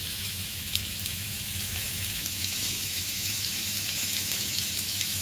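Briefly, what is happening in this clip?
Chicken breast sizzling steadily on a grill, with a few faint clinks of a wire whisk against a glass bowl.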